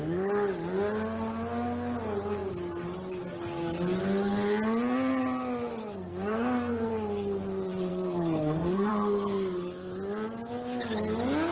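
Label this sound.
motorcycle engine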